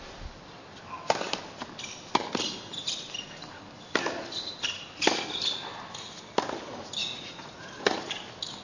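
Tennis rally: sharp, loud racket strikes on the ball roughly once a second, starting about one and a half seconds in, with fainter ticks of the ball bouncing between them.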